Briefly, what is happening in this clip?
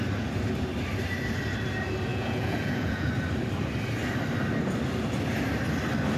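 Double-stack intermodal freight train rolling steadily past: a continuous rumble of railcar wheels on the rails with clickety-clack over the joints. Brief high-pitched tones come and go throughout.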